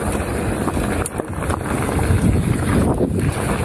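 Wind buffeting an action camera's microphone over the rumble of mountain bike tyres rolling fast on a gravel trail, with a few short rattles and knocks from the bike.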